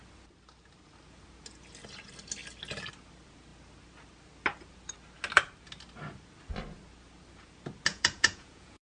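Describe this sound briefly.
A plastic jar of stewed peaches is handled, with a few clicks and knocks of its lid.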